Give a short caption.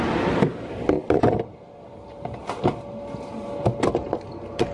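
Handling noise from the recording phone: a string of sharp knocks and rubs as it is moved and covered.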